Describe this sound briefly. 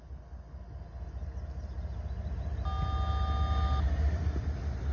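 CSX ES44AH diesel-electric locomotives with GE GEVO-12 V12 engines rumbling past as they reverse, growing louder as they near.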